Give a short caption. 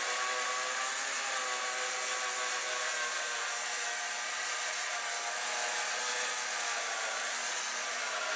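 Woodworking bandsaw converted for metal, with a bimetal blade, cutting through square steel tubing.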